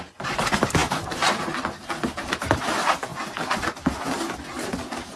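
Irregular thumps, knocks and scuffs as a large dog scrambles about on a carpeted floor.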